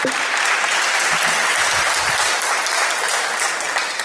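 Congregation applauding to welcome a speaker, a steady patter of many hands clapping that fades out near the end.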